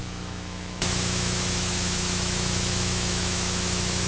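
Steady hiss with a low electrical hum from a VHS tape transfer, with no speech. A short click comes just after the start, and the hiss is quieter for about the first second before it steadies at a higher level.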